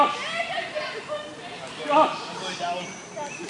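Children playing and calling out at a distance, with several short shouts and cries scattered through.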